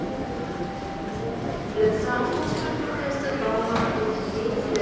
Sushi-Takeaway in der Wartehalle des Heilgenstadt Bahnhofs.